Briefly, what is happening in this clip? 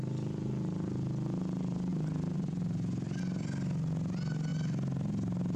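A small engine running steadily, a loud low drone throughout.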